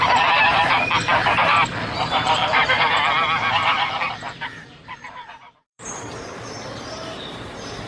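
A flock of waterfowl, likely geese, calling loudly with many overlapping honking calls. The calling cuts off about five and a half seconds in, and after a short gap a quieter, steady background noise follows.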